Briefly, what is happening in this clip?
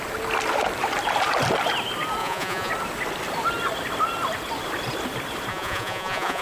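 Water splashing and swishing as giant river otters swim at the surface.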